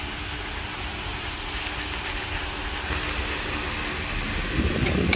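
Sanex FW-1879 wall fan running, a steady whoosh of air from the blades over a faint motor hum. Near the end a rustle and a couple of sharp clicks come from its pull-cord speed switch as the cord is tugged.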